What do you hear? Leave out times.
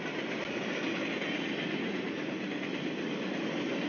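Union Pacific freight train rolling past.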